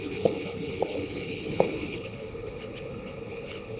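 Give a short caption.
Hands patting and working a ball of paratha dough over a plastic bowl of flour.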